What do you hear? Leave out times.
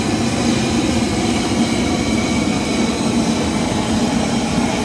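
Chapli kababs sizzling steadily in a wide pan of deep hot oil, over a low steady roar from the fire under the pan.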